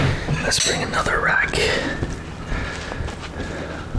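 Short rustles and knocks of handling, the sharpest about a second in, with a brief soft murmured voice, then quieter rustling of hands being dried on a cloth towel.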